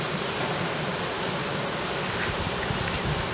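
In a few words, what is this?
bees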